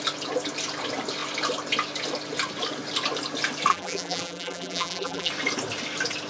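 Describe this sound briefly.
Aquarium water splashing and trickling where the surface is churned to foam, likely by a filter return: a continuous patter of small drips and splashes over a faint steady hum.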